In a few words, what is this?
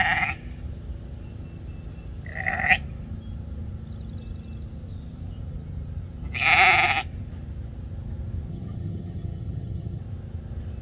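sheep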